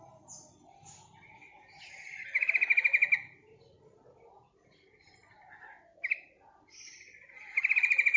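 Female yellow-vented bulbul calling: two loud chattering trills of rapidly repeated notes, each about a second long, one about three seconds in and one near the end. A short sharp note and soft chatter come between them.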